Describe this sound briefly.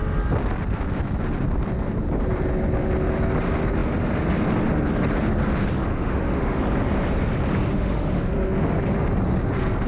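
Yamaha R15 V3 motorcycle engine pulling hard at speed under heavy wind noise on the microphone, its note rising and falling as the rider accelerates and eases off.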